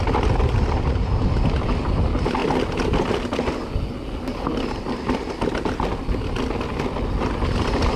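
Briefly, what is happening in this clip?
A 2021 Specialized Stumpjumper Evo mountain bike rolling fast down dry dirt singletrack: tyres crunching over dirt and loose stones, with frequent short knocks and rattles from the bike over bumps. Steady wind rumble on a chest-mounted action camera's microphone underlies it.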